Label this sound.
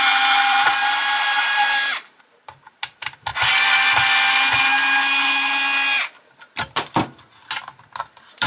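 power screwdriver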